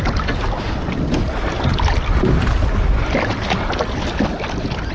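Wind buffeting the microphone, with water splashing as a hooked yellowtail kingfish thrashes at the surface beside a kayak. A sharp knock about four seconds in.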